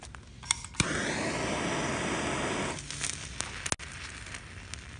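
An iron oxide and aluminium thermite charge in a brick igniting with a couple of sharp pops, then burning with a loud hiss for about two seconds. The hiss cuts off, and a few scattered pops and crackles follow as it dies down.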